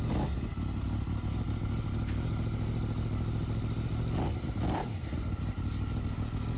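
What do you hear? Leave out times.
Yamaha YZF-R1's 998 cc crossplane inline-four, just cold-started, running at a fast idle through an Akrapovic exhaust.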